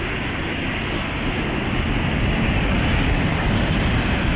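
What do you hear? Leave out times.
Ocean surf breaking and washing over rocks below a cliff, a steady rushing roar with wind on the microphone.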